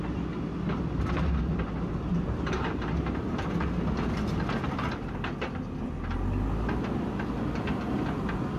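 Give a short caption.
JCB 3DX backhoe loader's diesel engine running steadily as the machine drives and turns over loose soil, with frequent sharp clanks and rattles from the machine throughout.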